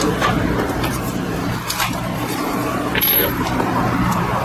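Loose metal scooter parts being handled on a tile floor: a few light clicks, then one sharp, ringing metal clink about three seconds in.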